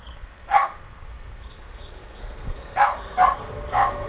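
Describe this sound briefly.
Border collie barking: short, sharp barks at irregular intervals, sometimes two or three in quick succession, over a steady low rumble of wind.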